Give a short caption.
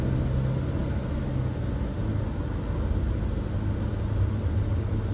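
Mercedes-Benz Sprinter van driving, heard from inside the cab: a steady low engine and road rumble.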